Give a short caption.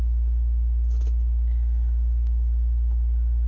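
A steady low hum runs unchanged throughout, with a few faint rustles and light taps from deco mesh ribbon being handled.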